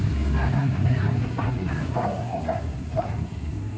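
Indistinct voices of people talking over the low, steady hum of a vehicle engine, which fades out about two seconds in.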